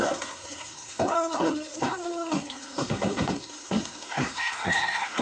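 Pancit canton frying in a wok, sizzling, with a metal utensil knocking and clattering against the pan many times. A pitched, held sound comes twice in the background, in the middle and near the end.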